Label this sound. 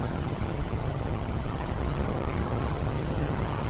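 surf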